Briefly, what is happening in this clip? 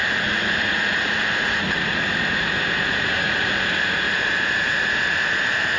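Volkswagen four-cylinder Formula 3 engine in a Dallara single-seater, heard onboard at racing speed. Early on it drops through the gears under braking with short throttle blips.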